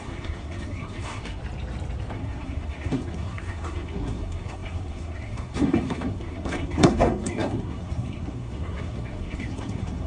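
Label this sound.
ambience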